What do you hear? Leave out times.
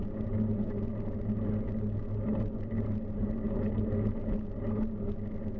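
Steady rumble from a camera mounted on a moving bicycle: tyre and road noise from the ride.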